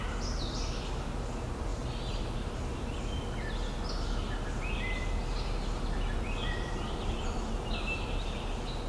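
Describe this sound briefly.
Many small birds chirping in overlapping short calls over a steady low background noise, like a nature ambience.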